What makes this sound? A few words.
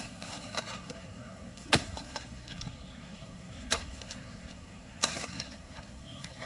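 hoe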